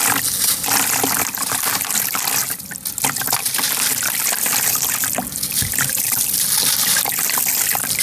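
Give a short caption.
A sand-and-cement block crumbled by hand into a bowl of water: gritty crunching and crackling as it breaks apart, with grains and pieces splashing and trickling into the water.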